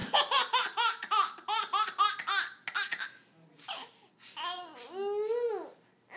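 Baby laughing hysterically: a rapid run of high-pitched giggles for about three seconds, then a long drawn-out squeal that rises and falls in pitch, and another short burst of laughter near the end.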